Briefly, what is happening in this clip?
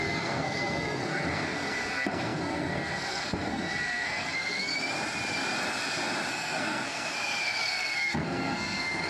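Jet engine of the School Time jet-powered school bus running loud.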